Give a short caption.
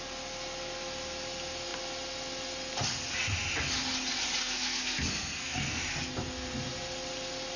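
Daewoo DVC-320 CNC vertical machining center running with a steady hum and fixed tones.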